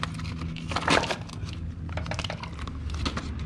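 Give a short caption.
Aluminium foil crinkling with irregular small clicks and scrapes as a motorcycle oil filter is twisted off by hand against its foil lining and pulled free.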